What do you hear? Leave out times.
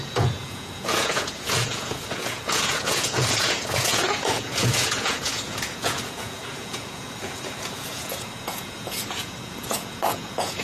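Rustling plastic and light clinks as rice flour is tipped from a plastic bag into a bowl and the bowl is handled.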